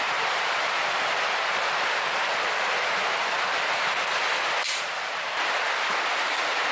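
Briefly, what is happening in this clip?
Small campfire of partly green twigs crackling.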